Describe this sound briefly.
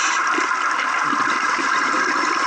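Scuba diver breathing through a regulator underwater.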